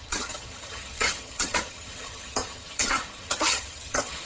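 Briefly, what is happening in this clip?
Spatula stirring vegetables in a wok.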